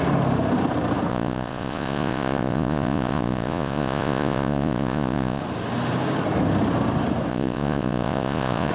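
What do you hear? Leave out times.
Jenz truck-mounted wood chipper with 34 cutter blades running under load, chipping logs fed in by a crane grapple. It is a loud, steady machine noise throughout.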